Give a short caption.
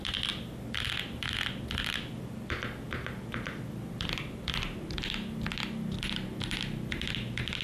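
Mechanical keyboard typing on a Mode 80 with lubed Holy Boba tactile switches, 72 g springs, an FR4 plate and GMK Rudy keycaps.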